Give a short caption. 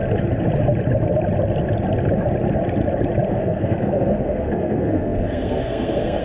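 Muffled underwater gurgling and rumble recorded through a camera's waterproof housing on a scuba dive, with a few brief hissing bursts of exhaled bubbles from a diver's regulator.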